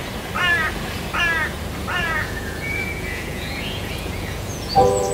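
A crow cawing four times, evenly spaced about a second apart, with faint chirps of other birds after. Near the end a held chord of steady tones starts.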